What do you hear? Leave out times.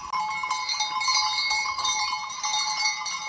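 Many sheep bells clanking and ringing without a break as a flock of sheep walks past.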